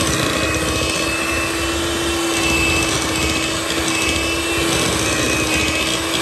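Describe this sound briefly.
Electric hand mixer running steadily, its beaters creaming softened butter and sugar in a glass bowl.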